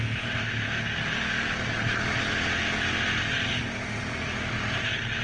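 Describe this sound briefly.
2012 Honda Foreman 500 ATV's single-cylinder engine running under way, its level rising and falling with the throttle.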